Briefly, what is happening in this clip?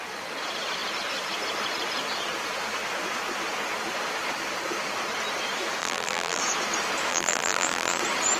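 Outdoor wilderness ambience fading in from silence.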